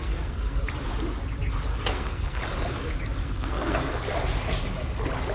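Shallow floodwater sloshing and trickling under a steady low rumble, with a brief louder swell of water noise about three and a half seconds in.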